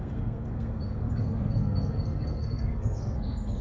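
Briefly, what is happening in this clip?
A steady low rumble of outdoor background noise.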